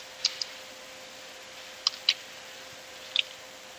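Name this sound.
computer keyboard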